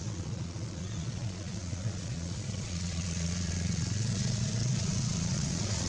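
A motor vehicle's engine running steadily: a low, even rumble with a hiss over it, slightly louder in the middle.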